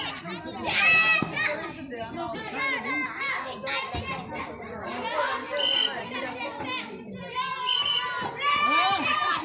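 A group of children's voices calling out and talking over one another, many high-pitched voices at once, with no pause throughout.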